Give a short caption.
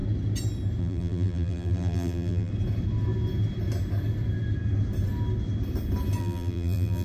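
Loaded Herzog hopper cars of a CSX gravel train rolling past: a steady low rumble of steel wheels on rail, with a few sharp clicks.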